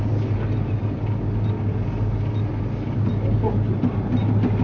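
Steady low hum of a small shop, with a faint murmur of voices and one sharp click near the end.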